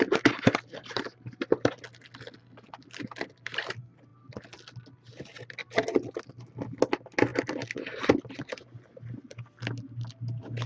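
Plastic shrink wrap crinkling and tearing in irregular bursts as a card box is unwrapped by hand, then the cardboard box flap is pulled open. A steady low hum runs underneath.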